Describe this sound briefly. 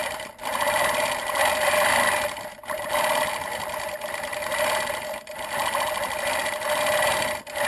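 Gammill longarm quilting machine stitching with a steady fast hum.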